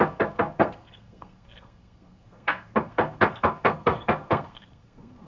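Knocking on a door: a quick run of about eight raps, a pause of nearly two seconds, then a second, longer run of about ten raps.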